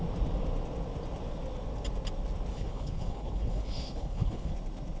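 Car driving along, a steady low rumble of road and engine noise, with two light clicks about two seconds in.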